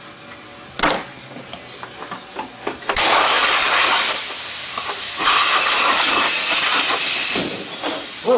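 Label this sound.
belt sander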